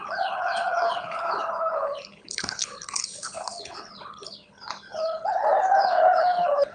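Chickens calling, with two long drawn-out calls of about two seconds each, one near the start and one in the second half. Small birds chirp in quick repeated notes throughout, and a brief rustle comes about two and a half seconds in.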